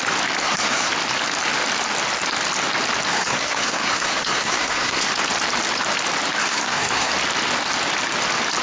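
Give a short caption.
Heavy rain falling steadily: a dense, even wash of sound peppered with countless sharp ticks of drops striking surfaces.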